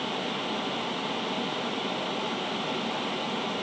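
Steady, even hiss of white noise like TV static, with no rhythm, tone or change in level.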